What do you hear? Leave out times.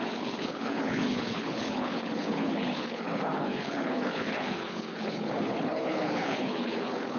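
NASCAR stock cars' V8 engines racing past in a steady stream. One car after another goes by, each engine note falling in pitch as it passes, with no let-up.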